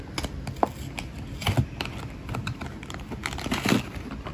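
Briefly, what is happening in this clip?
A small cardboard Mini Boos blind box being opened by hand and its crinkly yellow plastic bag pulled out and handled: irregular crinkling and rustling, with a few sharper crackles.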